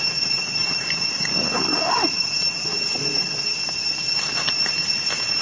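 Steady high-pitched insect drone, one even whine with higher overtones, running without a break. A brief faint call rises and falls about one and a half seconds in.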